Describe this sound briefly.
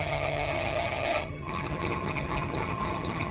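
Metal lathe running with a wheel hub spinning in its chuck, the drive giving a steady whine.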